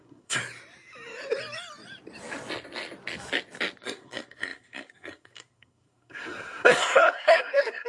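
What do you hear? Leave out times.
A man laughing hard: a long run of quick, breathy pulses.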